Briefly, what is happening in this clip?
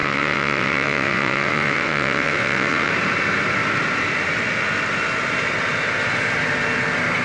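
Heavy diesel trucks running beside a long multi-axle modular trailer convoy, with a steady mechanical din and people's voices in the background.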